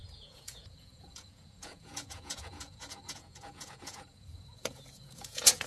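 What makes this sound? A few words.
wood knocking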